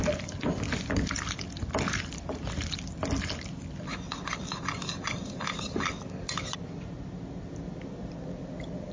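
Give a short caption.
Liquid poured over raw fish slices in a ceramic bowl and stirred in, with repeated clinks and knocks of a utensil against the bowl.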